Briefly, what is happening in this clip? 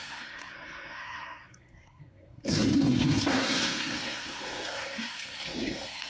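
Manual flush valve on a wall-hung urinal flushing.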